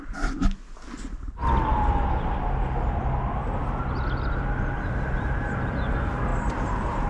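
Distant siren wailing, its pitch slowly falling, rising and falling again over several seconds, above a steady background hum. It starts about one and a half seconds in, after a few soft clicks.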